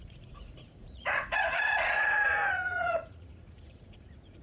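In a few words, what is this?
rooster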